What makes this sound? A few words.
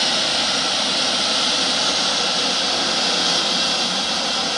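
jet engine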